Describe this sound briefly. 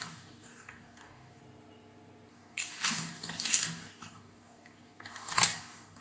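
Scattered plastic clicks, knocks, rattles and scrapes as a Scarlett steam iron's plastic housing is taken apart by hand, with a steady low hum underneath.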